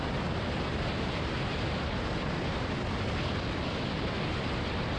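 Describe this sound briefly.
Loud, steady wind rumble buffeting the microphone, with no distinct tones or separate events.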